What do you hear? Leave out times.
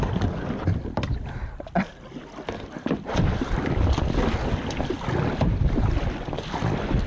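Kayak paddle strokes splashing and dipping in the water as a kayak is paddled along, with scattered sharp knocks and wind rumbling on the microphone.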